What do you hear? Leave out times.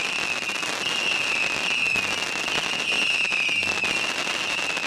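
Fireworks display.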